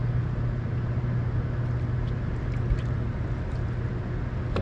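A steady low hum over a constant wash of rushing-water noise on the water below a hydroelectric dam, with a faint click just before the end.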